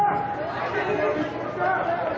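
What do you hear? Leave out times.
Indistinct chatter of several people talking, with no words clear.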